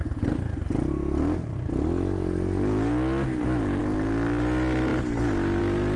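RXF 125 Free Ride mini trail bike's 125 cc four-stroke single-cylinder engine accelerating as it is ridden off, pitch climbing, then falling sharply at two gear changes, roughly halfway through and again near the end, and climbing again.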